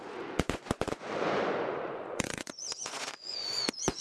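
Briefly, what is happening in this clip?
BDH 3-inch ballshell rockets firing in a continuous barrage: many sharp bangs in quick succession over swelling waves of hissing.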